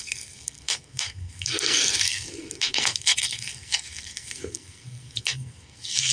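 Bubble wrap being squeezed by hand and popped: a few sharp, separate pops, including a quick run of pops in the middle, with crinkling of the plastic in between.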